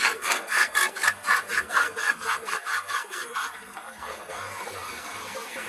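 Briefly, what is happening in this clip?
Turning gouge cutting a spinning end-grain wood blank on a lathe, played back sped up threefold: a steady scraping hiss.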